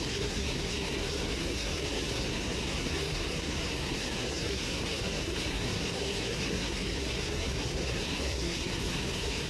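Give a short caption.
Steady rush of a small waterfall and river water.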